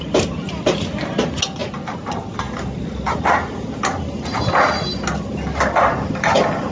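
Irregular knocks and clanks of hand work on metal, some strokes louder than others, over a steady low hum.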